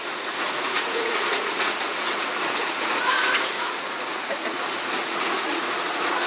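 Steady rain falling on wet ground and puddles, a dense, even hiss.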